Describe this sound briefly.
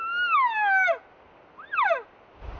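Elk calls blown by a hunter: three short, falling cow-elk mews.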